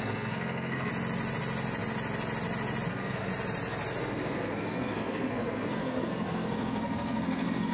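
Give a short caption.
Stainless-steel soybean dehulling machine running steadily as soybeans pass through and their skins are stripped off.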